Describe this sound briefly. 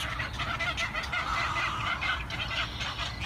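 A roosting colony of egrets and other wading birds calling: a dense, unbroken chorus of many short, overlapping calls.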